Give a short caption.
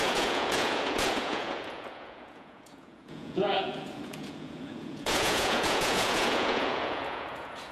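Carbines fired by a line of shooters on an indoor range: rapid, overlapping shots that ring on in the hall's echo. Long strings of fire come early.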